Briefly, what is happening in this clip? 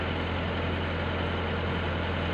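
Wheel excavator's diesel engine running steadily with a low, even hum, heard from inside the operator's cab.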